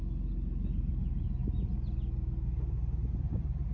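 Pickup truck engine idling with a steady low rumble.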